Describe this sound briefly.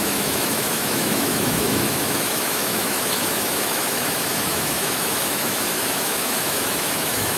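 Heavy rain falling on forest foliage: a dense, steady hiss that swells slightly a few times.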